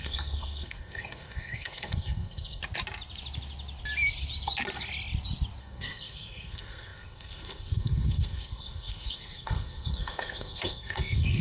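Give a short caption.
Small birds chirping and singing, with scattered light clicks and taps of a screwdriver working small screws on an air shotgun's body.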